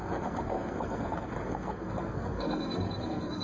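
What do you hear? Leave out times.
Car driving on a snow-covered road, heard from inside the cabin.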